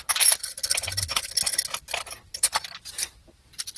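Light metallic clicks and scrapes of a spark plug socket and extension in an SR20DET's spark plug tube, turned by hand to thread a spark plug into the aluminium cylinder head. The clicks are scattered and irregular, bunched near the start and again a little past halfway.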